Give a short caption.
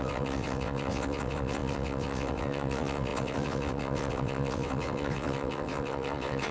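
Electric sewing machine stitching a seam.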